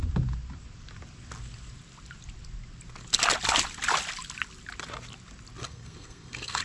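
Water splashing and dripping from a mesh fish basket handled at a kayak's side, in two spells: about three seconds in and again near the end. A dull low thump comes at the start.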